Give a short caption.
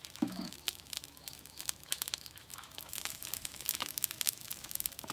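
Whole crocodile roasting on a spit over glowing charcoal.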